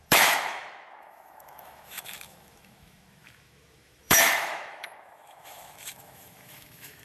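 Two shots from a Smith & Wesson M&P Shield 9mm pistol, about four seconds apart, each sharp crack dying away over about a second.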